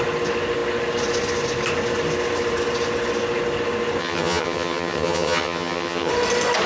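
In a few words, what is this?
servo mechanism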